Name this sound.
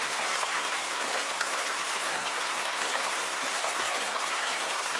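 running water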